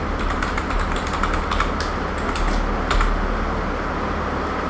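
Typing on a computer keyboard: a run of quick key clicks that thins out after about three seconds, over a steady low hum.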